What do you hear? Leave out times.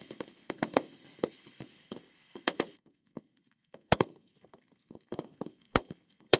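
Rifle fire from M16-pattern 5.56 mm service rifles, several shooters firing single shots at once, so the reports come unevenly, about twenty in all, sometimes two in quick succession.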